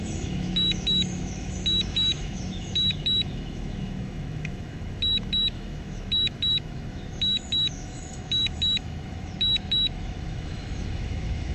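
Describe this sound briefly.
Warning beeps from a DJI Mini 2 drone's remote controller.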